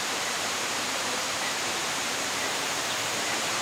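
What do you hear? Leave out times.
Steady rushing of running water, an even hiss with no change.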